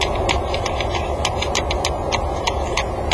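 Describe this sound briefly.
Peregrine falcon picking up and swallowing small stones from the gravel floor of a nest box.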